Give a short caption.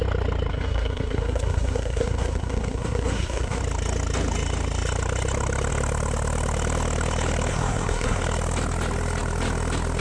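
The 1950 Ferguson TED20 tractor's four-cylinder engine, running on petrol, runs steadily at an even speed as the tractor drives along.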